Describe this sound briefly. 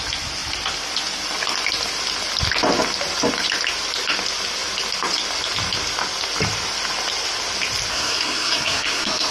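Marinated, cornflour-coated chicken lollipops deep-frying in hot oil in a pan: a steady sizzle with frequent scattered crackles and pops.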